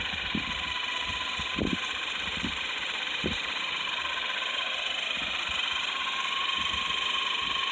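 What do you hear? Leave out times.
Two small battery-powered electric motors whining steadily as they spin the tandem rotors of a popsicle-stick model helicopter.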